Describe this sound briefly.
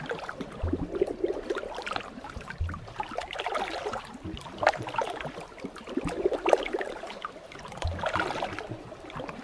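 Underwater ambience.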